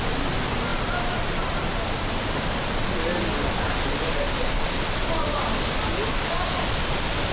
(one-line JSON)
{"title": "Ponte Spin' a Cavallu, Sartène, France - Ponte Spin", "date": "2022-07-26 16:00:00", "description": "wind in trees, dog, people, frog, road noise\nCaptation : ZOOM H6", "latitude": "41.66", "longitude": "8.98", "altitude": "25", "timezone": "Europe/Paris"}